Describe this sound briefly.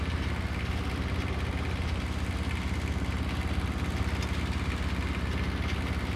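Engine of the mastic machine rig running steadily at low speed with a constant low hum, as the trailer is pulled slowly along.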